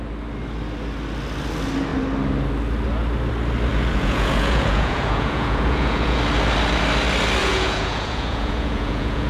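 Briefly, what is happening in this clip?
BMW M5 F10's twin-turbo V8 through an Akrapovic exhaust.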